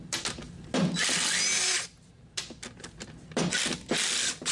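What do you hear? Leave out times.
Cordless drill spinning a socket to back out 10 mm transmission-case bolts.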